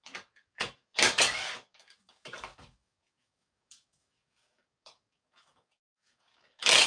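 A cordless impact driver with a hex bit running in two short loud bursts, about a second in and again near the end, loosening the plugs of a BMW rear differential casing. Light clicks and knocks from the tool and the casing being handled come between the bursts.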